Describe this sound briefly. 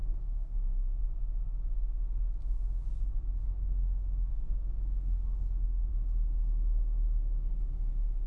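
A car driving along a rough rural road: a steady low rumble of engine and road noise, with brief hissing swells a few times.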